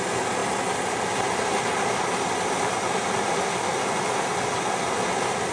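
Hand-held gas torch flame hissing steadily while held on a small pile of potassium perchlorate and aluminium flash powder. No bang: the mixture glows under the flame without going off.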